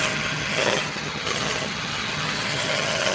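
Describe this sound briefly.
Abrasive cut-off saw cutting hollow steel sections: a loud, harsh grinding noise that flares up again and again as the disc bites into the steel.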